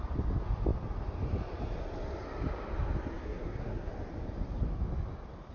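Wind buffeting the microphone over a steady low outdoor rumble, with a faint hum swelling slightly around the middle.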